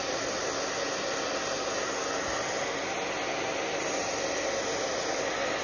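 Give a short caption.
Handheld hair dryer blowing steadily, drying a first layer of water-thinned fabric paint on a T-shirt.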